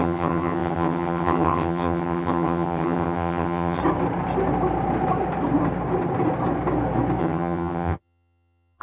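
Tractor-driven rotary tiller running, its blades churning through old rice-husk litter over the steady drone of the tractor engine. It cuts off abruptly about eight seconds in, and two short rising blips follow.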